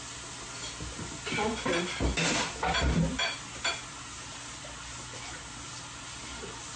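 Forks clinking and scraping against dinner plates for a couple of seconds, a quick run of clicks and scrapes over a steady background hiss.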